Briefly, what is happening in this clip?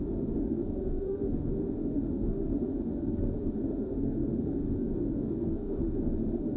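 Steady low rumble of wind and road noise on a riding bicycle's camera microphone, muffled with little treble, broken by a few sharp knocks from bumps in the road.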